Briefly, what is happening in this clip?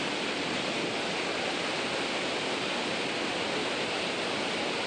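Steady, loud rush of falling water from the Iguazu Falls cascades and the white-water river churning below them.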